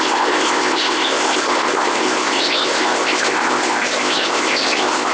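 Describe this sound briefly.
Soft, steady trickling of running water, like a small stream.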